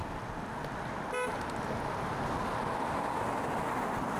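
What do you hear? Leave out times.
Steady noise of road traffic passing.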